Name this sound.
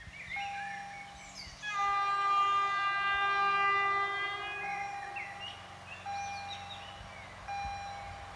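train horn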